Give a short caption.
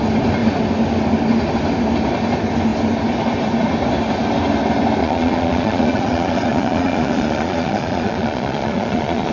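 A train running on the rails.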